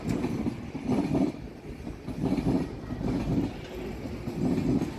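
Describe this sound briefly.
Netaji Superfast Express train running: a steady rhythmic clatter of wheels over rail joints.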